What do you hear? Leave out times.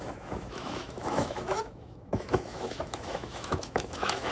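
Ring binders being pushed sideways into a backpack: rustling and scraping against the fabric, with a few sharp knocks.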